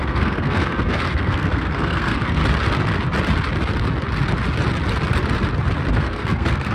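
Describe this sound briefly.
Steady road noise of a car driving along a paved road: an even hiss of tyres and wind.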